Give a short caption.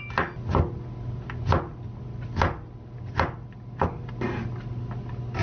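Chef's knife chopping Korean zucchini into thin matchsticks on a wooden cutting board.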